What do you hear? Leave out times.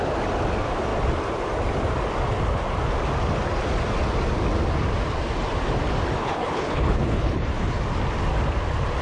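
River rapids rushing over boulders: a steady wash of whitewater, with wind gusting on the microphone as an uneven low rumble.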